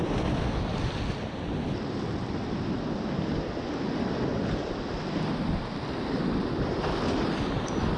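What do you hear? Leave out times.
Whitewater rapids rushing and splashing around a kayak from close up, loud and steady.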